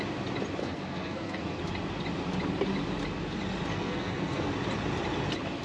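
Western Star semi-truck's diesel engine running steadily inside the cab as the truck pulls away, its driver working the manual gearbox. A single sharp knock about two and a half seconds in.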